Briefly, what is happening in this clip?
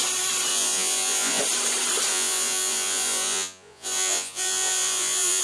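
Homemade electric fish-shocker (setrum) running at a 700-watt load with its probe in the water.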